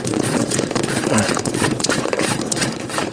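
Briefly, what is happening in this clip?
Irregular small clicks, drips and rustles as a plastic RV shower drain trap is worked loose by hand, with water trickling out of it onto the hands.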